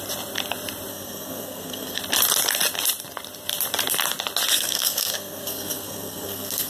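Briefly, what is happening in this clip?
Plastic cheese packaging crinkling and crackling in short irregular bursts as it is handled.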